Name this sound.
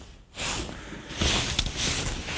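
clothing rustle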